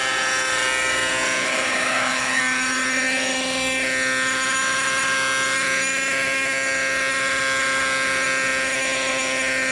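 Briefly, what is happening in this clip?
Petrol-engined radio-controlled model helicopter in flight, its small two-stroke engine running steadily with the whir of the rotor blades.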